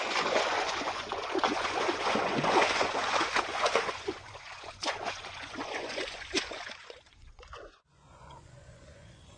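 Muddy shallow water sloshing and splashing as a person kneels and gropes through it by hand, with many sharp splashes among the churning. It stops abruptly about seven and a half seconds in, leaving only a faint low background.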